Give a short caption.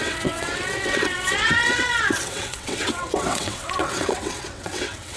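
Wooden spatula stirring and scraping fennel seeds roasting in butter in a metal pan, with a soft sizzle and sharp taps of the spatula against the pan.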